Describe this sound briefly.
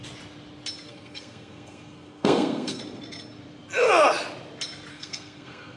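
A cable pulldown machine in use: metal clinks and clicks from the weight stack and cable hardware, with several short voice sounds that fall in pitch.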